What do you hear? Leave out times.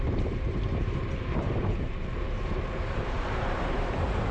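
Riding a bicycle: wind buffeting the camera's microphone with a steady low rumble of tyre and road noise and a faint hum underneath.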